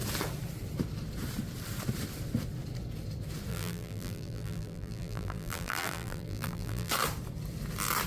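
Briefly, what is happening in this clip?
Hands unwrapping a parcel: bubble wrap and packing tape crinkling and rustling.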